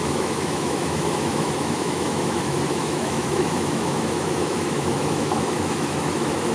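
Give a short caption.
Steady rush of flowing river water spilling over a small weir.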